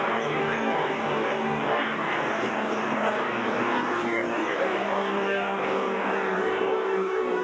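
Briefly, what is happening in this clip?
Twin-engine Aero Commander flying overhead: a steady engine-and-propeller drone whose pitch drifts slowly up and down as the plane banks and moves across the sky.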